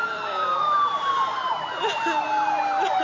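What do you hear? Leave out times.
Emergency vehicle siren.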